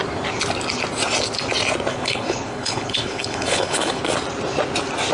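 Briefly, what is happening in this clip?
Wooden chopsticks clicking and scraping against a ceramic bowl as rice is shoveled into the mouth, with close-miked chewing and biting. The clicks come thick and irregular throughout.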